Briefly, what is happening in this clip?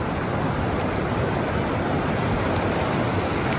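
Glacier-fed mountain river rushing steadily over rocks and through shallow rapids.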